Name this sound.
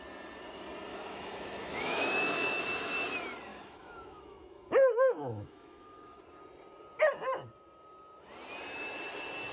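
leaf blower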